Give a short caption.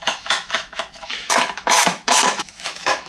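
Nuts being run onto bolts and tightened on a moulded plastic bracket with a hand spanner.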